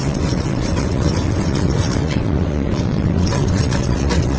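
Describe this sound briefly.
Thin yellow cord pulled back and forth across a black plastic pipe, rubbing and rasping as it friction-cuts through the pipe. A steady low hum runs underneath.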